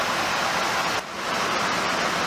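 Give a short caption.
Steady rushing roar of airflow and engine noise aboard an aerial refueling tanker in flight.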